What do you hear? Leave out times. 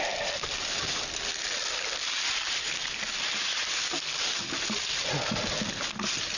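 Footsteps crunching and rustling through dry fallen leaves, a dense run of crackles with no steady rhythm.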